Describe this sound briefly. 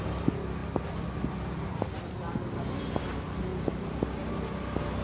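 Street ambience in a narrow lane: a steady low rumble of motorbike and traffic engines.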